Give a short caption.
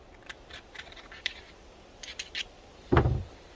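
Hand work on hydraulic cylinder parts and seals: scattered light clicks, taps and scrapes.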